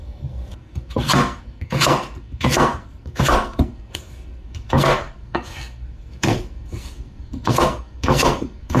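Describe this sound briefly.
Kitchen knife cutting through Korean radish and knocking on a wooden cutting board.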